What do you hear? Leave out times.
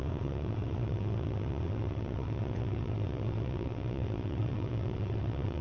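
Cabin noise of a Fokker airliner on landing approach: a steady engine and airflow drone with a strong low hum.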